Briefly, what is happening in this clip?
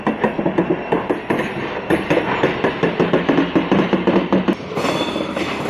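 Ferromex freight train rolling slowly past close by, with a steady diesel locomotive rumble.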